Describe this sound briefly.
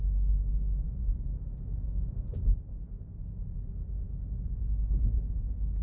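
Road and engine noise inside a moving car: a steady low rumble, with a few brief louder thumps.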